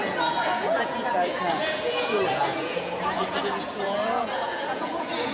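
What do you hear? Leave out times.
Many people chattering at once, overlapping voices filling a large indoor sports hall.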